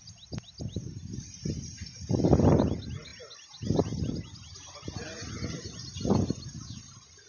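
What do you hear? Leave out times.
Wind buffeting the microphone in irregular low rumbling gusts.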